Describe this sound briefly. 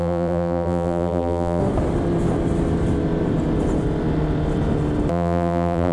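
Kawasaki ZX-10R inline-four sport bike with a loud aftermarket exhaust, heard riding at speed. The engine note climbs under throttle and drops back several times, with wind rush underneath.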